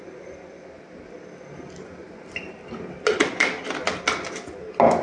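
A small amber glass bottle and its cap being handled: a quick run of light clicks and taps about three seconds in, then a single louder knock about five seconds in as the bottle is set down on a wooden table.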